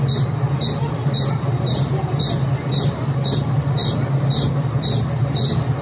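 A steady mechanical hum with a short, high squeak repeating evenly about twice a second, as from a rotating machine running.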